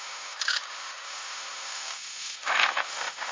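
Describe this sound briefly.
Hand sanding with 80-grit sandpaper on a Bondo-filled 3D-printed plastic part.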